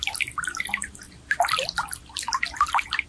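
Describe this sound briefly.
Water from a swimming pool jet bubbling and gurgling, heard from under the water: a rapid, irregular stream of small plops over a faint steady low hum.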